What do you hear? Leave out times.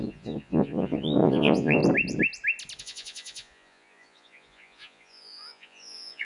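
Common nightingale singing.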